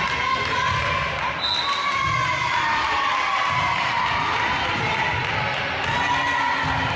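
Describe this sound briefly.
Volleyball being played in a gymnasium: repeated thuds of the ball being hit and landing, under a steady mix of players' and spectators' voices calling and cheering, echoing in the hall.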